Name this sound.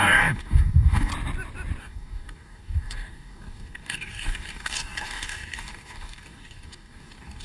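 voice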